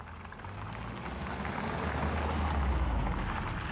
Sound effects > Vehicles
a combustionengine car driving by
car, combustionengine, driving